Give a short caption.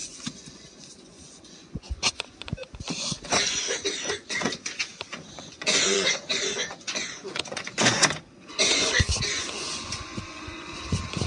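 Paper rustling and plastic clicks and knocks as sheets are handled on an HP Officejet 4500 all-in-one printer's open scanner glass.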